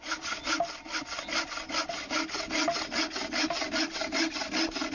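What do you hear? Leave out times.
A bow saw cutting through a wooden log by hand.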